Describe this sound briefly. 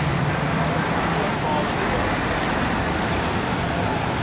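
Busy street traffic with a crowd talking in the background: vehicle engines running and a large semi-trailer truck driving slowly past.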